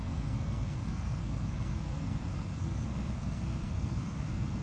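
Rocky river rushing over a small cascade close by: a loud, steady, even rush of water.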